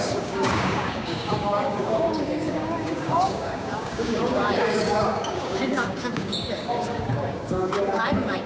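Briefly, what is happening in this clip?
Voices and calls echoing in a large gymnasium, with a few sharp thuds on the hardwood floor.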